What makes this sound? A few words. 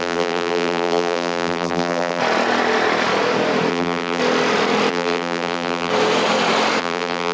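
engine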